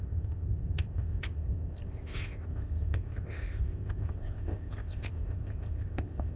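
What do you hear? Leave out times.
Eating utensils clicking and scraping against a griddle pan, a plastic bowl and a plastic food container as fried rice is served and eaten with chopsticks. Scattered sharp clicks and a few short scrapes sound over a steady low rumble.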